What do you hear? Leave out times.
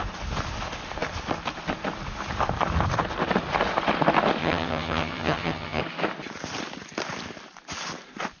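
An electric fat-tire bike's tyres crunching over packed snow.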